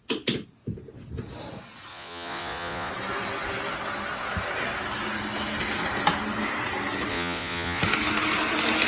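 HO-scale model EF81 electric locomotive running on sectional track: a steady motor whir and the sound of its wheels rolling on the rails, growing louder as it approaches and loudest near the end. Two sharp clicks about half a second in.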